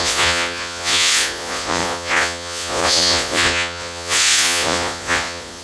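Short swishing noises from repeated karate front snap kicks being thrown and snapped back, roughly one every second.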